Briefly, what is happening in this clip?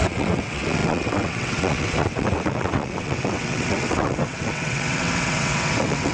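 Engine and road noise of a moving truck, heard from its open cargo bed, with wind buffeting the microphone.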